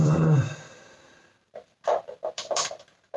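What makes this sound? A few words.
plastic parts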